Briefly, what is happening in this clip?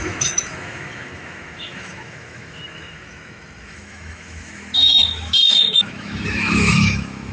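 Roadside traffic ambience.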